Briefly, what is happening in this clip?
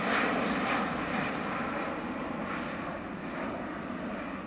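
Airbus A340-300's four CFM56 turbofan engines at takeoff climb power as the airliner climbs out and passes overhead.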